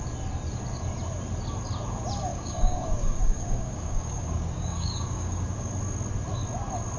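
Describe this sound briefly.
Outdoor ambience.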